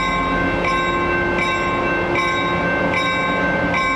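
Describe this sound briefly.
Coaster commuter train's bilevel cars rolling slowly through a curve with a high, wavering wheel squeal, while a grade-crossing bell rings in a steady rhythm.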